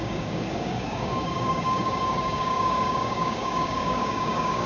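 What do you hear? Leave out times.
BART rapid-transit train pulling out of the station: a steady high-pitched whine.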